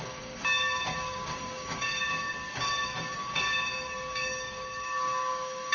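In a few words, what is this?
steam locomotive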